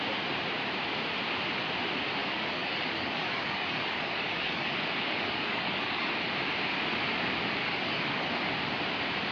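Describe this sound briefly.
Small sea waves washing up over a sandy beach, a steady hiss of surf with no marked swells or breaks.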